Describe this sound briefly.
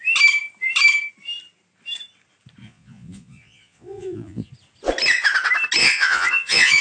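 Grey francolin calling.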